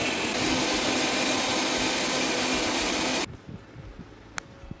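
Preethi mixer grinder running steadily, beating eggs in its steel jar, switched off abruptly about three and a half seconds in. About a second later comes a single sharp clink.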